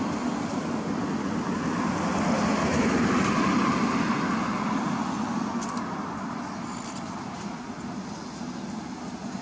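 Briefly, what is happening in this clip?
Passing road vehicle.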